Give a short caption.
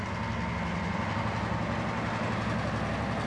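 EMD SW1500 switcher locomotive's 12-cylinder diesel engine pulling a freight train, growing steadily louder as it approaches.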